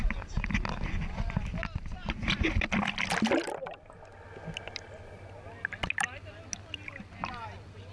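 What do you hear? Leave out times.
Sea water sloshing and splashing around a waterproof camera held at the surface, with people talking nearby.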